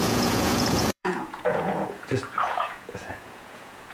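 A few faint, short animal cries in quick succession, after a steady background hiss cuts off suddenly about a second in.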